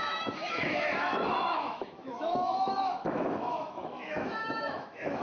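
Loud shouting voices with crowd noise in a hall, broken by a few thuds from the wrestling ring.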